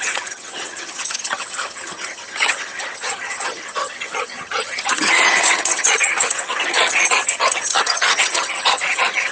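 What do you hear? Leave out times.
A dog panting hard in excited play, in quick rough breaths that grow louder in stretches.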